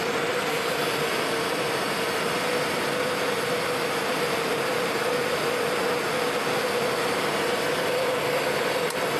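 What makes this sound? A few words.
propane torch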